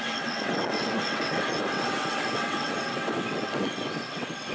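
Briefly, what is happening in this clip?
NJ Transit push-pull commuter train passing at speed.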